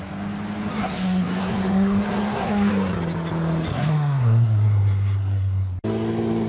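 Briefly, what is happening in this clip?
Recorded car engine sound fading in.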